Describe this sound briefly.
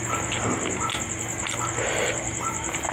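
Eating sounds.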